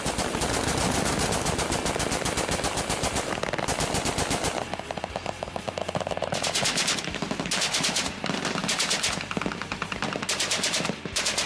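Machine-gun fire: one long continuous burst of rapid, evenly spaced shots, then several shorter bursts with brief gaps between them.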